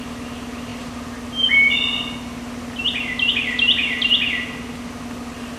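A songbird singing: a short phrase of whistled notes about one and a half seconds in, then a run of about five quick repeated notes from about three seconds in. A steady low hum runs underneath.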